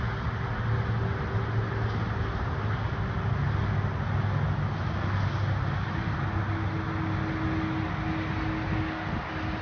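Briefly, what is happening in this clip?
Steady hum of road traffic, with low engine tones that slowly come and go as vehicles pass.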